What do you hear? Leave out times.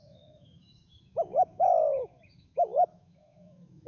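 Spotted dove cooing.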